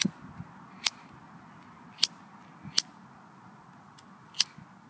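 Five sharp, irregularly spaced clicks from an aluminium drink can being handled in a clear plastic tub.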